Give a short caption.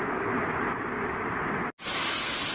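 Waterfall's rushing water, a loud steady noise.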